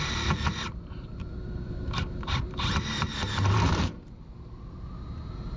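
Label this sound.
screw extractor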